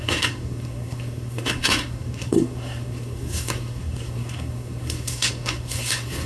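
A small plastic mystery-accessory pouch being opened, likely cut with scissors: a few faint, scattered snips and crinkles.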